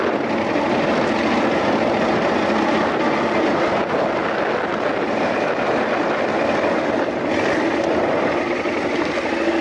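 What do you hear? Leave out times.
Off-road motorcycle engine running steadily as it rides along a rough gravel track.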